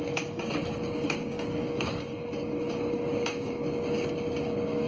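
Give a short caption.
Alstom Aptis battery-electric bus on the move, heard from the cab.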